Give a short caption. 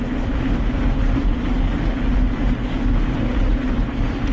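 Steady rumble of wind on the microphone and tyres rolling over the trail on a moving mountain bike.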